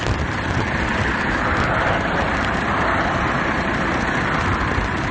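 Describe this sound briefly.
Steady rushing noise of traffic passing on a motorway, with a low rumble underneath.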